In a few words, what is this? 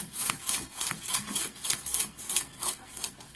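sewing machine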